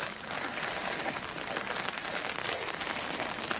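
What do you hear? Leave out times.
Feet and a long pole splashing and sloshing through knee-deep floodwater, with sugarcane leaves brushing past: water being churned to drive fish toward a net.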